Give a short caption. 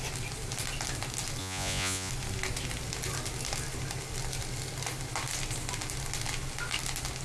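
Tempered rice sizzling and crackling in a steel kadai, with a steady low hum underneath.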